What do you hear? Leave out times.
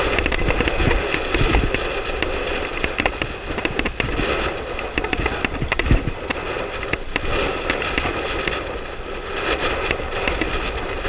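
Dirt bike ridden over a rough, sandy road, heard from the rider's camera: wind buffeting the microphone over the running engine, with a constant rapid rattle of clicks and knocks.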